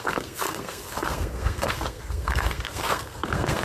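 Footsteps on a dry dirt trail strewn with leaves and pebbles, about two steps a second at an uneven pace.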